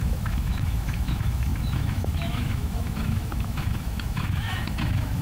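Horse's hooves cantering on a sand arena surface: repeated dull hoofbeats over a steady low rumble.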